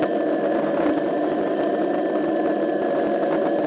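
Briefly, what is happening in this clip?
Onewheel XR electric board rolling on asphalt: the hub motor's steady whine, drifting gently in pitch, over a dense rumble of the tyre on the road.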